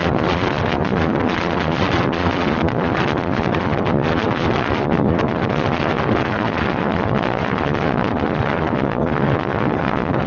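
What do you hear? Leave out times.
Loud, steady wind buffeting the phone's microphone through the open window of a moving vehicle, mixed with the vehicle's road noise.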